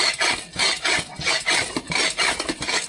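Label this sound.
clatter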